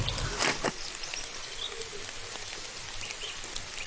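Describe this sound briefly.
Knife cutting through the bones and cartilage of a raw whole chicken on a wooden board.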